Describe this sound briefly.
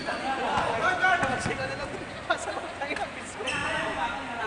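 A basketball bouncing and sneakers squeaking on a wooden court during live play, with sharp bounces and short high squeaks scattered throughout.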